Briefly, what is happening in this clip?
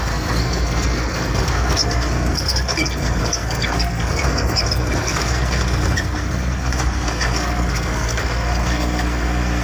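Truck engine running steadily while driving over a rough, stony dirt track, heard from inside the cab, with frequent knocks and rattles from the jolting ride.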